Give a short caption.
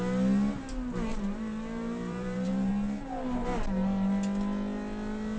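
Rally car engine at racing speed, heard from inside the cabin. The note climbs steadily for long stretches.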